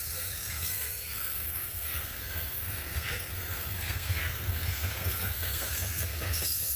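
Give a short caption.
Freight train rolling past at a steady pace: a continuous low rumble of wheels on rail with a hiss over it.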